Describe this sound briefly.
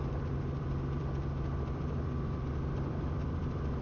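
Helicopter engine and rotor running on the ground, heard from inside the cabin: a loud, steady low hum with even overtones that does not change.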